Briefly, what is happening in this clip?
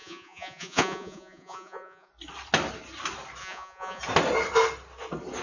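Irregular sharp knocks and clacks of plastic water bottles landing on a glass tabletop after flips, mixed with plastic puzzle cubes being set down and stacked on the glass.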